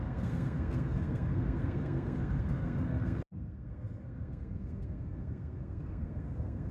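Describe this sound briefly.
Steady airport terminal ambience at a departure gate: a low rumble with the murmur of distant voices.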